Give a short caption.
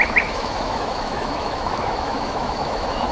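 Forest river water flowing steadily.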